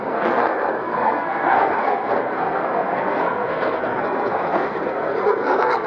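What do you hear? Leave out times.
Eurofighter Typhoon's twin EJ200 turbofan engines running loud as the jet flies its display overhead: a dense, steady jet noise whose pitch slides slowly as it passes.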